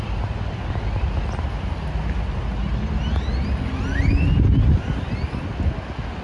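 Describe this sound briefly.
Outdoor riverside ambience.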